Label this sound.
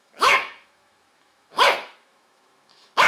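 dog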